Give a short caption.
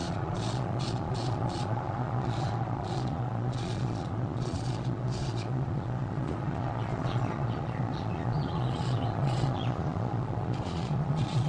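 Straight razor scraping through lather and stubble: runs of quick, crisp rasping strokes with short pauses between them, over a steady low hum.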